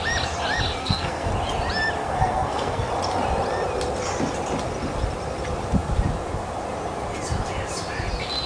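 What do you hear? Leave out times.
Small bird chirping.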